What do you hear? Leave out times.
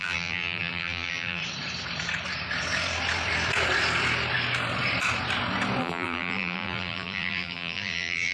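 Scattered plastic clicks and knocks from a stripped Epson L120 printer mechanism being handled and fitted back together by hand.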